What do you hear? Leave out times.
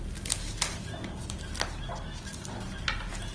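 A baby macaque chewing lotus seeds, heard as a few faint, crisp crunching clicks over a low steady hum, otherwise near silence.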